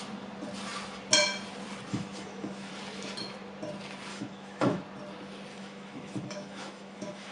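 A bowl and its cover clinking and knocking as they are handled: one ringing clink a little under one and a half seconds in, a duller knock about four and a half seconds in, and a few light taps.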